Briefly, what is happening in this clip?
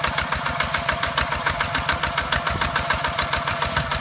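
Single-cylinder diesel engine of a Hinota HG Gold 155 DI two-wheel walking tractor running steadily with a rapid, even beat while it pulls a plough through soil.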